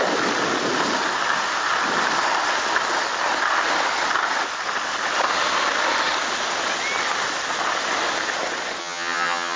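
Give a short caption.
Skis sliding and scraping over packed snow on a downhill run, a steady rushing noise, with deeper swells of wind on the microphone a few times.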